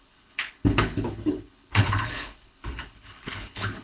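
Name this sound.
kitchenware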